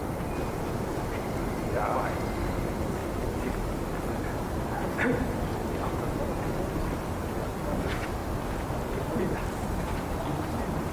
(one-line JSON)
{"title": "Berlin: Vermessungspunkt Friedel- / Pflügerstraße - Klangvermessung Kreuzkölln ::: 04.01.2012 ::: 01:50", "date": "2012-01-04 01:50:00", "latitude": "52.49", "longitude": "13.43", "altitude": "40", "timezone": "Europe/Berlin"}